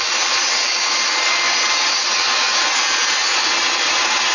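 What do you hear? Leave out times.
Harbor Freight budget corded circular saw with a 24-tooth carbide-tipped blade, running at full speed and cutting steadily through an acrylic plastic sheet.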